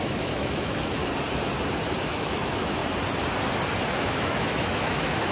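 Waterfall and fast river water rushing, a steady, even noise with no break.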